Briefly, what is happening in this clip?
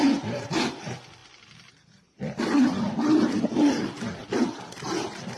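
Two tigers roaring at each other as they fight, in a rapid run of loud, short roars.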